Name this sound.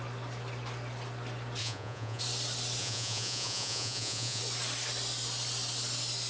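spray can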